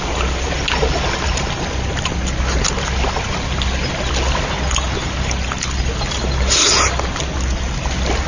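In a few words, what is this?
shoreline ambience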